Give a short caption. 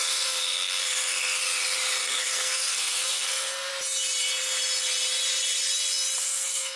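Benchtop table saw running with a steady whine while ripping pine pallet boards, cut after cut. There are several brief dips between passes as each piece clears the blade.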